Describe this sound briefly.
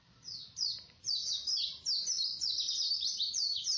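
Pleci (white-eye) singing in full voice.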